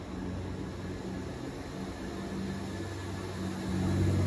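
A 2021 Range Rover Velar's 3.0-litre turbocharged Ingenium straight-six engine idling steadily, heard close up in the open engine bay, growing louder about three and a half seconds in.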